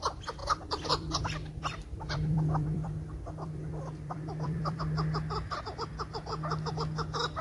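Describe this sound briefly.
Chukar partridges calling: long runs of rapid, clucking chuk notes that ease off briefly and pick up again, over a low hum that comes and goes.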